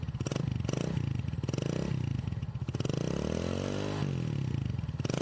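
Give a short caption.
Hero Honda Splendor's single-cylinder four-stroke engine being revved in quick throttle blips, each rising and falling in pitch.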